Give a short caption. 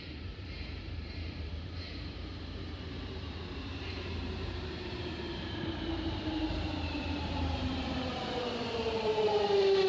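London Underground Jubilee line 1996 Stock train arriving at a platform.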